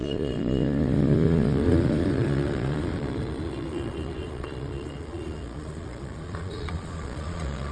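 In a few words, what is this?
frying pan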